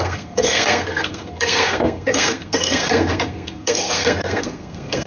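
A metal spoon scraping and knocking against a kadai while chicken, onion and capsicum are stirred, at about two strokes a second.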